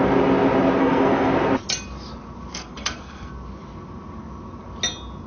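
A steady low hum that cuts off abruptly about one and a half seconds in, followed by four sharp metallic clinks as steel tongs and an iron bar are set down against the anvil face.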